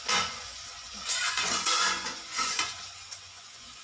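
Potatoes and onions sizzling faintly in a kadhai on the stove, with a few short metal clinks and scrapes of kitchenware in the first three seconds.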